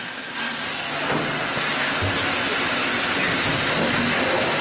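Steady hiss and running noise of an automatic bag filling and labelling line's machinery, with a brighter, sharper hiss over the first second or so.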